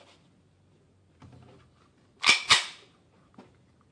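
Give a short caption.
Metallic clicks and clacks of an H&K HK4 pistol and its magazine being handled, coming irregularly.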